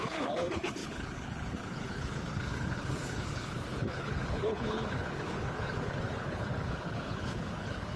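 A motor vehicle's engine running steadily at low revs, after a brief clatter in the first second.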